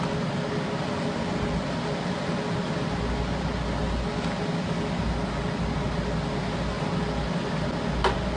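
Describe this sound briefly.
Induction foil sealing machine running, the steady hum and whir of its cooling fan and conveyor.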